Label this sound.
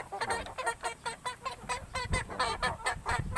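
chicken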